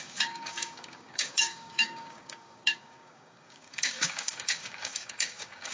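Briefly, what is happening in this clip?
1928 John Deere Type E 1.5 HP engine's mechanism clicking and clacking irregularly, with metal-on-metal clicks, some leaving a brief ringing tone. A scattered run of clicks comes first.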